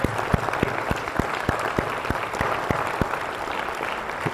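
Large audience applauding, with a steady run of louder, evenly spaced claps, about three a second, standing out from the crowd. The applause eases slightly near the end.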